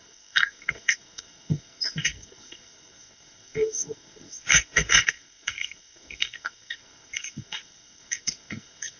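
Soft, sparse keystrokes on a computer keyboard, with a quick run of louder keys about four and a half seconds in.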